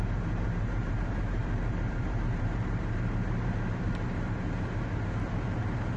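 Tugboat's diesel engines running steadily under way, a deep even drone heard on deck, with a steady hiss of wake water and wind above it.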